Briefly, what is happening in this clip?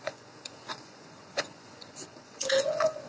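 Slate pencil pieces being chewed and crunched between the teeth close to the microphone: irregular sharp crunches and clicks.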